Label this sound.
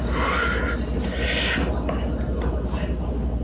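hands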